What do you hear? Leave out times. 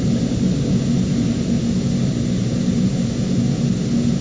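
A steady low hum, nearly as loud as the talk around it, with no distinct knocks or clicks.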